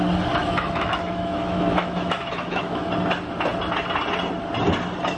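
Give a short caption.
Roto Jets ride with pumpkin-shaped cars running: the ride machinery hums steadily under a steady whine, with scattered clicks and clanks.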